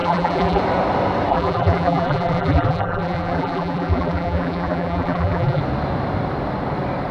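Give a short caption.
Siemens Desiro Class 444 electric multiple unit moving slowly past: the steady whine of its traction equipment over wheel-on-rail rumble.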